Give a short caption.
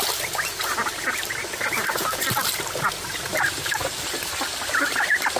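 A flock of domestic ducks calling, with many short quacks one after another.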